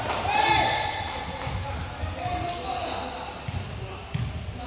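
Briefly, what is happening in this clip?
Basketball game in a large echoing gym: a ball bouncing repeatedly on the wooden court amid players' shouts and calls.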